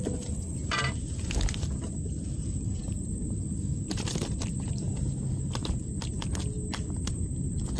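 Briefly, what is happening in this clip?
Wind buffeting the microphone as a steady low rumble, with scattered sharp clicks and light knocks of fishing gear being handled in a small boat.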